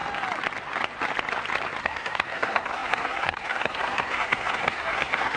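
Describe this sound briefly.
Audience applauding steadily, with some voices heard through the clapping.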